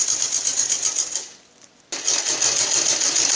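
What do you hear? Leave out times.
Sewing machine stitching a seam through layers of petticoat net, running fast in four bursts. A long run and a short one come first.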